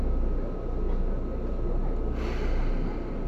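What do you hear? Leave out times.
Seibu 2000 series electric train running, heard from inside the car: a steady rumble of wheels on rail, with a faint steady tone and a few short bursts of hiss.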